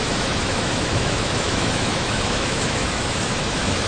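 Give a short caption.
Heavy rain falling steadily, an even hiss of dense drops.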